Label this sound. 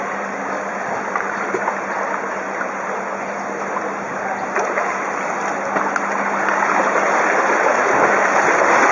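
floodwater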